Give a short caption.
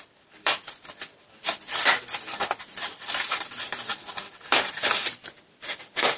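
Card-stock paper rustling and scraping in short, irregular strokes as fingers fold the flaps of a paper box and press the creases flat.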